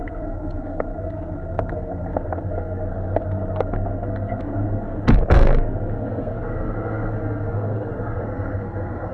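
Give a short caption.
Riding noise from a bicycle-mounted camera on a wet street.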